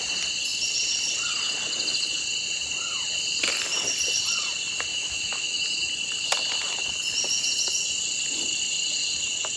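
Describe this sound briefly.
Night insect chorus.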